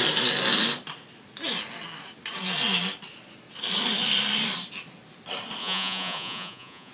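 Heavy, snore-like breaths in a steady rhythm, about one every one and a half seconds, each about a second long.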